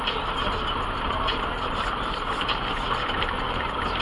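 Jeep Wrangler Rubicon engine running steadily at low speed as it crawls over a rocky gravel trail, heard from inside the cab, with small irregular clicks and rattles from the rough ground.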